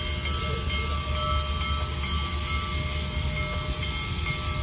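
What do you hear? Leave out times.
Union Pacific Big Boy No. 4014, a 4-8-8-4 articulated steam locomotive, rolls slowly past with a steady low rumble and hiss. Several steady high tones run over the top.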